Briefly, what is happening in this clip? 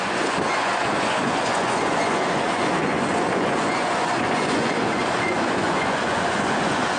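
Flexity Outlook low-floor streetcar rolling along its track and past at close range, mixed with street traffic.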